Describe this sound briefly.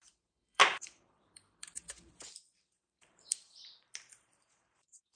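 Hand tools working on rusty metal parts of a small engine and frame: scattered clinks, taps, knocks and scrapes.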